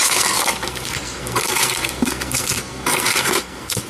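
Foil trading-card packs and cardboard being handled by hand: irregular crinkling, rustling and light clicks, busiest in the first second.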